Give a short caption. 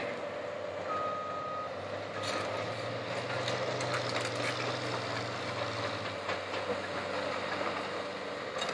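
Diesel engines of a tracked excavator and a Bobcat skid-steer loader running steadily, with rocks and rubble knocking and clattering as the excavator bucket scrapes and spreads fill.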